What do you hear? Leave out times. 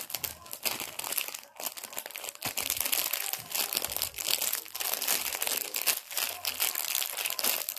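Steady crinkling and rustling close to the microphone, a dense run of small crackles.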